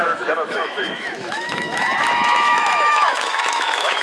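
Crowd in the stadium stands cheering and clapping, with long whoops rising and falling over the clapping from about one and a half seconds in; a voice talks at the start.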